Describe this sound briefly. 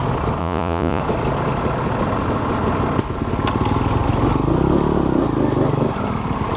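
Dirt bike engines running at low trail speed, the throttle opening and closing.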